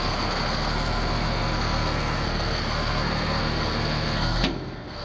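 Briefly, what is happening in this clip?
Caterpillar 3126 six-cylinder turbo diesel of a GMC C8500 dump truck idling steadily, with two brief instant dropouts.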